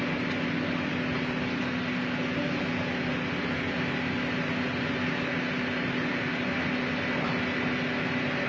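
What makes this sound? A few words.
excavator engine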